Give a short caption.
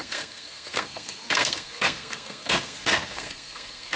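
Split, flattened bamboo slats clattering and cracking as they are laid and pressed down onto a bamboo floor frame.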